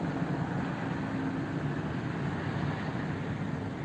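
Steady low rumble and hiss of distant city traffic, with a faint hum that fades out in the first half.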